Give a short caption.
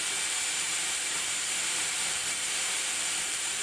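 Electric drill running steadily at full speed, spinning a washing-machine motor converted into a generator with neodymium magnets. A steady high whine sits over an even rushing hiss.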